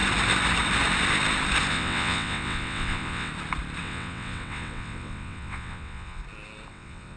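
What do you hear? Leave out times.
Dirt bike engine running at speed under heavy wind and road rush on an on-board microphone.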